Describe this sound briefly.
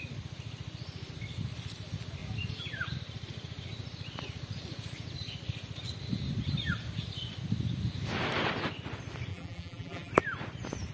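Outdoor rural ambience: scattered short bird chirps over a low, uneven rumble with soft thumps, and a brief rustle late on.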